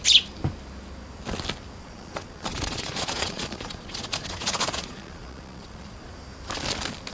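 A sparrow wriggling and flapping on a pair of cloth shorts, the fabric rustling and crinkling in several short bursts. A brief high squeak sounds near the start, and a soft thump about half a second in.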